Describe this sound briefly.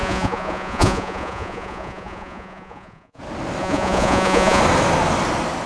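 Street traffic.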